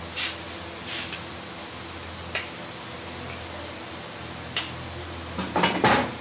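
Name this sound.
kitchenware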